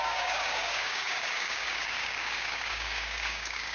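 Studio audience applauding, the clapping slowly dying down.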